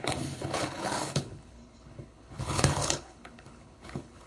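A small box cutter slicing through packing tape along the top of a cardboard box: two scratchy cuts, the first about a second long and the second shorter, then a brief scrape near the end.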